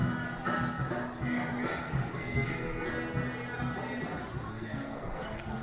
Cachoeira, BA, Brasil - Quinta do Preto Velho
Audio da rua 25 de junho, rua cheia de bares, gravado durante uma pequena caminhada pela mesma. No momento da gravação estava rolando música ao vivo em um dos bares. Captado para a disciplina de Sonorização ministrada por Marina Mapurunga na UFRB.
Audio captado utilizando um Tascam DR-100
Bahia, Brazil, 27 March 2014